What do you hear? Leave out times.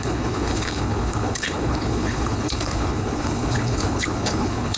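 A person chewing a yogurt-dipped strawberry close to the microphone: a few short, wet clicks scattered through, over a steady low background rumble.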